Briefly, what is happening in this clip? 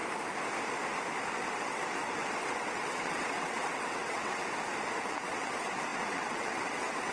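Steady, loud rushing of a whitewater river pouring over a rocky drop, the river running high with snowmelt and recent rain.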